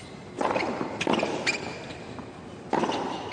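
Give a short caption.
Tennis rally on a hard court: a ball struck back and forth by rackets.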